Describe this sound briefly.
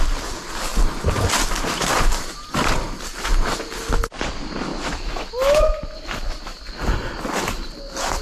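Footsteps crunching through dry leaf litter and brushing past undergrowth, walking at an irregular pace through dense forest brush. A steady faint high-pitched hum sits behind.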